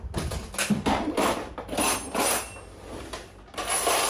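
Metal wrenches clinking and knocking as they are handled and set into a wrench-holder tray: a string of sharp knocks, then a denser metallic rattle near the end.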